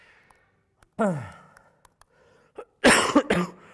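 A man coughing into his hand: two harsh coughs close together near the end, after a short falling vocal sound about a second in.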